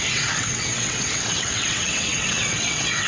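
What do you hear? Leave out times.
Rural outdoor ambience.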